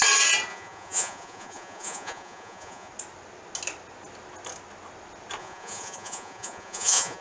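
Metal hand tools and small screws handled on a steel machine table: a loud, ringing metallic clatter at the outset, scattered light clicks and taps, then another sharp clink about six and a half seconds in.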